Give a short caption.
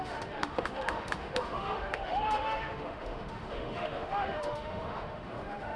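Voices shouting on a football pitch during play.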